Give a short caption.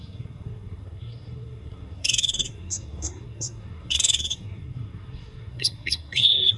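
Orange-headed thrush singing in short bursts of high, quick whistled and trilled phrases, about five phrases with pauses between them, over a low steady hum.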